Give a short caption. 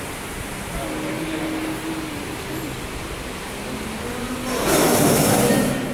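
Indistinct voices over a steady background rumble, with wavering voice-like tones.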